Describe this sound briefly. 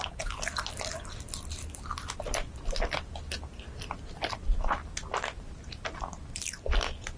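A person biting into and chewing a Krispy Kreme doughnut close to the microphone: irregular wet mouth clicks and chewing sounds.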